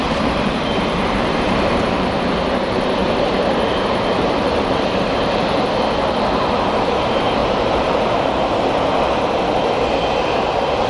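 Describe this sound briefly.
Boeing 777 freighter's two GE90 turbofans running at taxi power, a steady loud rush with a faint high whine.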